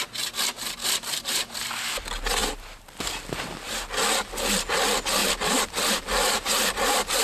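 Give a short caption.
A bow saw cutting through a log in rapid, even back-and-forth strokes.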